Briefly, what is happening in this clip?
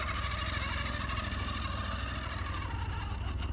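Electric motor and geared drivetrain of an RC rock crawler whining steadily as it climbs a steep rock slope, over a steady low hum.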